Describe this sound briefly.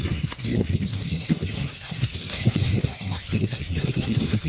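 Water trickling and gushing steadily through a gap in a mud dam into a woven fish-trap basket.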